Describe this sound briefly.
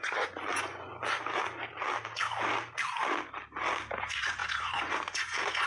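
Frozen flavoured block ice crunched in big bites and chewed, a fast, irregular run of sharp crisp cracks, picked up close by a clip-on microphone.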